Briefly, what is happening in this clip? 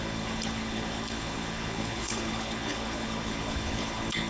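Scattered small, sharp clicks and crunches from eating crisp unripe green mango slices, about a dozen spread irregularly, over a steady low hum.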